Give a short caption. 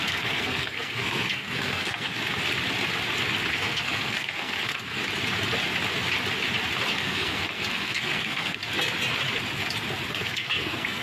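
Hailstorm: a dense, steady clatter of hailstones pelting the ground, peppered with many small sharp cracks like gunfire.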